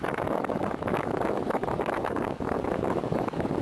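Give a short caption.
Steady road and engine noise inside a moving taxi.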